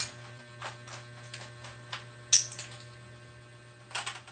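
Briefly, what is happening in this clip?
Scattered plastic clicks and knocks from ring light parts being handled and fitted together.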